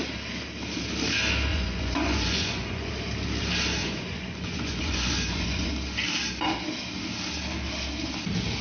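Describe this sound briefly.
Crisp masala puffed rice rustling and pouring as it is scooped with a spoon from a steel bowl into a steel tin, in repeated scoops, with the spoon scraping and clicking now and then against the steel.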